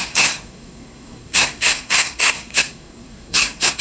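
Aerosol can of Girlz Only Dazzling Volume dry shampoo sprayed in short hissing puffs into the hair roots: two at the start, a run of five about a third of a second apart in the middle, and two more near the end.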